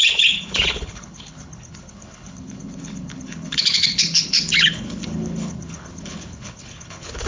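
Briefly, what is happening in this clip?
A flock of budgerigars chirping in short, irregular bursts.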